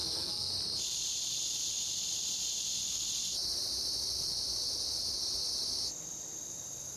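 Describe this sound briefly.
Insect chorus of chirring crickets.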